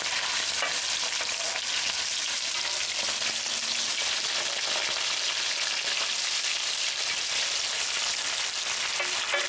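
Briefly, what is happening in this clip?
Whole masala-coated red pomfret frying in shallow hot oil on a large tawa: a steady, bubbling sizzle. A steel ladle scrapes and taps the pan a few times as the fish are turned.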